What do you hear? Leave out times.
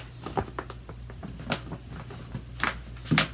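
Handling noise as cross-stitch thread and supplies are put away: scattered light rustles and taps.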